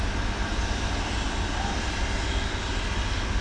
Delimara, Marsaxlokk, Malta - Delimara power station hum
above Delimara power station, Delimara / Marsaxlokk, Malta. Power station at work, hum
(SD702 DPA4060)